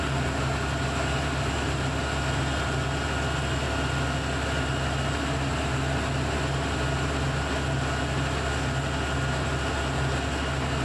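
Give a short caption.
Steady drone of a mobile crane's diesel engine with road noise, heard from inside the cab while it drives along a highway.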